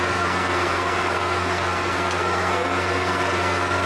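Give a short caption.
Vehicle engine running steadily at an even speed with road noise, heard from inside the vehicle, an unchanging drone without revs rising or falling.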